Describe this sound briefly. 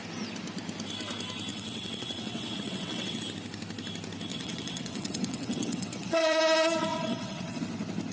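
Approaching EMD diesel-electric locomotive running steadily.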